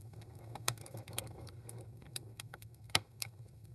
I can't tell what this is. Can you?
The fire is burning brightly... the wood is popping, the sparks a-twinkling, and thankfully my field-recorder isn't melting... yet. :D This recording is of a fire in a woodstove uh... yeah... not much else to say about fire - it's hot stuff!